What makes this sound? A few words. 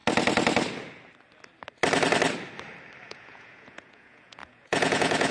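machine gun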